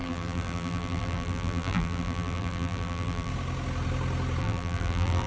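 An engine idling steadily with a low, even hum, with one sharp click about one and a half seconds in.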